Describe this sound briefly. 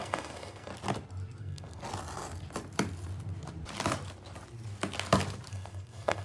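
A taped cardboard shipping box being torn open by hand, its flaps and packing tape ripping and crinkling in irregular bursts.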